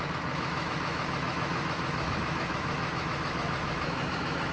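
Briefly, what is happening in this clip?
Large diesel engine idling steadily.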